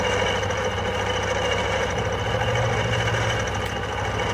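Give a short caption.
A small metal lathe runs steadily as it faces a sector arm held on the faceplate.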